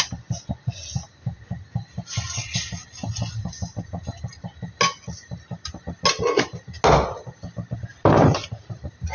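Sugar poured from a steel container into a steel kadai, with a brief hiss of pouring granules. Then come several sharp clinks and knocks of steel utensils, the two loudest near the end.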